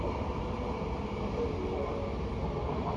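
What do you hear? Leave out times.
Oslo Metro MX3000 train running through a tunnel, heard from inside the car.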